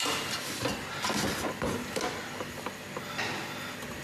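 Light, scattered clicks and taps from the contents of a metal Pokémon collector's tin being handled, the loudest near the start and about two seconds in.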